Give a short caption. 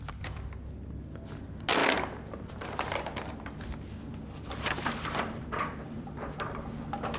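Paper rustling and crinkling in short, irregular bursts.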